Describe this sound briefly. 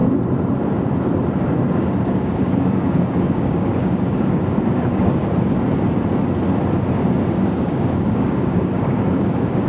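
Steady engine and tyre noise inside the cabin of a car driving at road speed.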